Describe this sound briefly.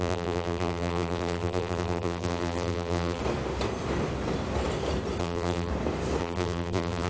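R42 New York City subway train running slowly on elevated track, with a steady rumble and wheels clicking irregularly over rail joints.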